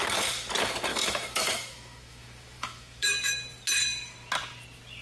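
Thin metal stage cups of a multistage booster pump clinking and clattering as one is set onto the stack on the pump shaft, with a brief metallic ring about two and a half seconds in and a single knock a little later.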